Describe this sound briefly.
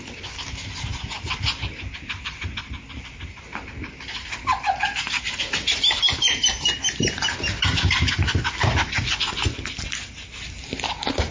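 F1B cockapoo puppies panting and snuffling close up.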